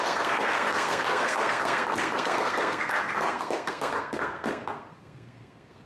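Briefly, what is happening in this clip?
Audience applauding: a few scattered claps.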